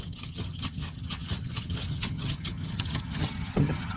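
Reflectix foil-faced bubble insulation crinkling and crackling as it is handled and traced out for the Jeep's back window, with a single soft thump near the end.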